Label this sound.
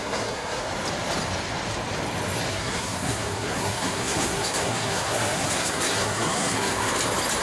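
tram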